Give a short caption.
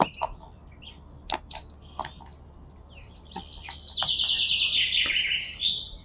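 Birdsong.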